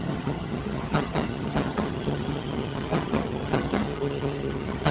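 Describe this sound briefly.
A JR West 225-series and 223-series 2000-subseries electric train pulling away and gathering speed. The traction motor whine rises in pitch, and the wheel clicks over the rail joints come faster and faster as the cars pass.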